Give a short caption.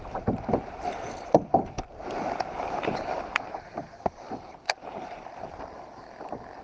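Canoe being paddled with a wooden paddle: water swishing and splashing around the blade with each stroke, with a few sharp knocks of the paddle against the canoe.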